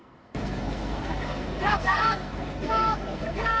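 Dead silence for about half a second, then open-air sound from a football pitch cuts in: a steady background hiss with a low hum, and faint shouts from players calling to each other, about three calls near the middle and end.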